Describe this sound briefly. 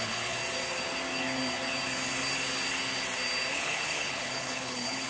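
Hoover React Powered Reach upright vacuum running on carpet.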